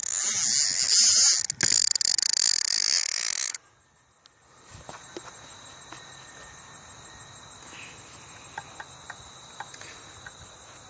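A loud, rough hiss rubbing on the phone's microphone for about four seconds, cutting off suddenly. After that come faint steps through tall dry grass over a steady, high chirring of field insects such as crickets.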